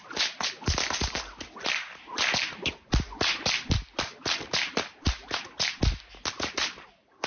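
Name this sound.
whip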